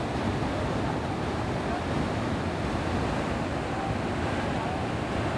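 A high mountain waterfall and the fast river below it rushing over rocks, a loud, steady, unbroken noise of falling and running water.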